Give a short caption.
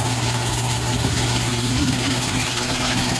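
Tata Hitachi mini excavator's diesel engine running steadily with a low hum while the excavator digs, its level swelling and dipping slightly with the working load.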